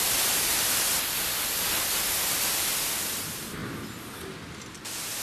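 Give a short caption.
Wooden knife-handle scales being filed by hand in short, irregular scraping strokes.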